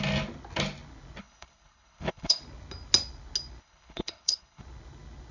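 Long plastic false nail tips clicking: five sharp clicks in the second half, each with a brief ring, after a short rustle near the start.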